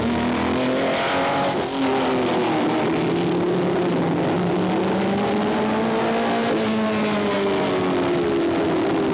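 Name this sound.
race car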